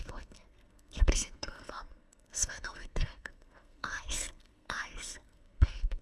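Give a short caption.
A woman whispering close into a studio microphone, ASMR-style, in short breathy phrases.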